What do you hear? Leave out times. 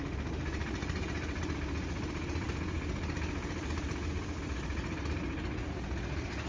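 Compressed-air paint spray gun hissing as paint is sprayed, over a steady machine drone.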